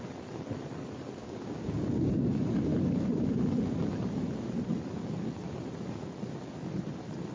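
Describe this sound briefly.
Heavy rain falling steadily in a thunderstorm.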